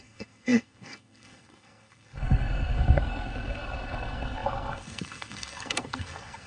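About five sharp clicks as a line-counter baitcasting reel is handled. Then, heard through the water, a low rumble with a steady hum from the boat's motor, which cuts off suddenly about four and a half seconds in.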